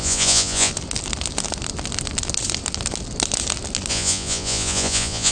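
Charcoal grill crackling under souvlaki skewers: irregular sharp pops and crackles, several a second, over a faint steady background.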